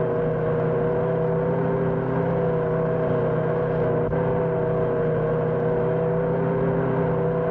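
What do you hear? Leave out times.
International truck engine running at a steady, unchanging pitch while pulling a full load up a steep grade: a low drone with a steady whine above it.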